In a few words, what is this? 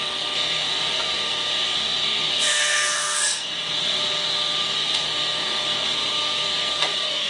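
table saw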